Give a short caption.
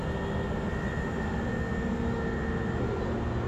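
Heavy scrap-handling machinery, a hydraulic material handler working a grapple over a scrap shear, running steadily.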